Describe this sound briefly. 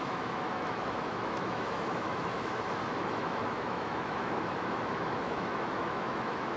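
Peugeot 208 1.2 PureTech at motorway speed, heard inside the cabin: a steady hiss of tyre and wind noise over the engine.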